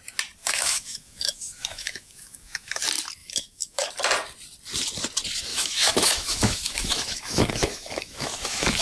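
Cardboard box being opened by hand: its flaps pulled and folded back, with irregular crackling and scraping of cardboard.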